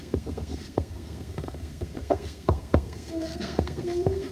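Pen writing on paper: faint, scattered small taps and scratches of the tip on the page.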